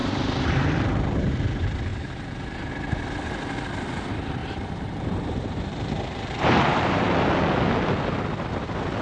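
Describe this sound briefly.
Motorcycle engine running steadily while riding, mixed with wind rushing over the microphone.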